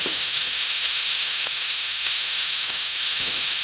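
Raw ground beef sizzling in a lightly oiled frying pan that is still a little too hot, as handfuls of meat are dropped in: a steady high hiss with a few faint crackles.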